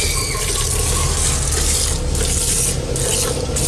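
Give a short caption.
Buffalo being milked by hand.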